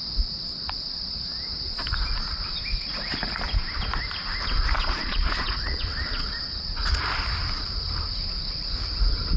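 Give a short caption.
Steady high-pitched drone of a chorus of calling insects, with short chirping trills coming and going over it and occasional low rumbles of wind on the microphone.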